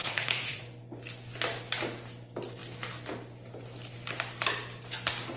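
Bubble wrap and plastic packing film crinkling and rustling in irregular bursts as they are pulled off by hand.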